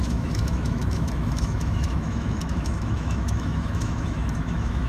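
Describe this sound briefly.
Car running, heard from inside the cabin: a steady low rumble of engine and road noise with occasional faint clicks.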